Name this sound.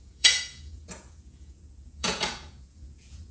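fork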